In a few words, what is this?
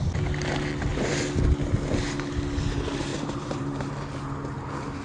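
engine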